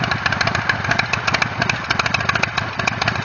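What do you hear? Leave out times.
V-twin engine of a 2004 Redneck custom chopper running loudly just after starting.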